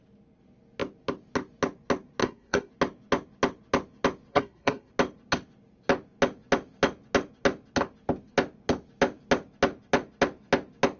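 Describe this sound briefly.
Tack hammer driving brads through fabric into an upholstered chair's arm panel. It starts with a run of light taps that grow harder, pauses briefly.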